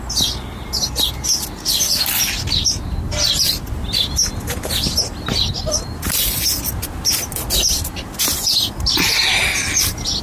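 Small birds chirping in short, scattered calls, with the brushing rustle of tomato leaves and stems as the plants are pushed aside by hand.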